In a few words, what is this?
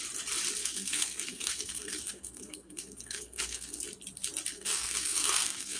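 plastic packaging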